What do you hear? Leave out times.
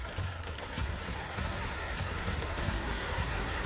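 Off-road 4x4's engine running at low revs, a steady low rumble with scattered knocks and clatter over it.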